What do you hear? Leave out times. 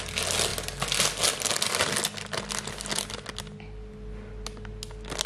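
Plastic grocery packaging crinkling and rustling as a bag of mixed vegetables and clear plastic salad tubs are handled and set down on a kitchen counter, with many small clicks and taps.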